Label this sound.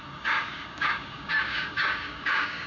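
model train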